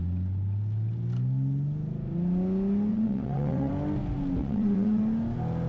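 A car engine accelerating hard: its pitch climbs steadily for about four seconds, drops back as it changes gear around four and a half seconds in, then climbs again.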